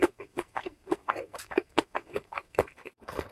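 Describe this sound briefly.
Close-up crunching and chewing of crispy boneless fried chicken in a seasoned, powder-fried coating: rapid crackling bites one after another, with a few brief pauses.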